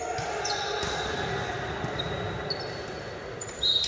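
Game sounds of indoor volleyball echoing in a large gym: the ball being played and sneakers squeaking on the sports floor, with short high squeaks coming and going.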